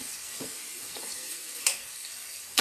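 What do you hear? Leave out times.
Steel vessels and a mixer-grinder jar clinking and knocking as they are handled, over a faint sizzle of frying.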